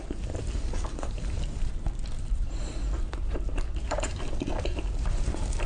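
Mouth sounds of a person eating braised chicken wings: wet chewing and sucking meat off the bones, with scattered small clicks, over a low steady hum.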